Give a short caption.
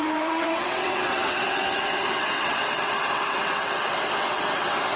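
Twin electric ducted fans of a homemade RC air boat running flat out.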